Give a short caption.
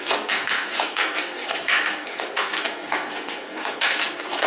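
A deck of tarot cards being shuffled by hand.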